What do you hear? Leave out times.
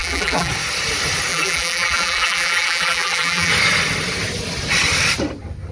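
Narrow-gauge steam locomotive letting off steam.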